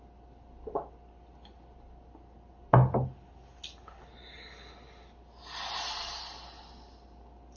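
A glass of beer set down on a wooden table, with a sharp double knock about three seconds in, after a faint click a couple of seconds earlier. A couple of seconds after the knock comes a long breath out through the nose while tasting.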